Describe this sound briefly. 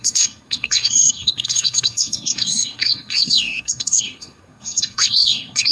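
European goldfinch singing.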